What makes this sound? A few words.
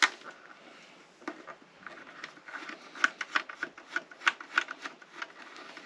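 hand tools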